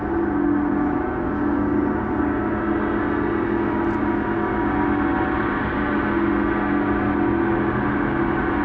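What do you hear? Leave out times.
Large suspended gong played continuously: a dense, sustained ringing of many overlapping tones, held at a steady level with no single strike standing out.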